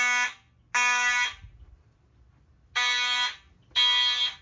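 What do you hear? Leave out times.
Simplex fire alarm horns sounding together in the temporal-three evacuation pattern.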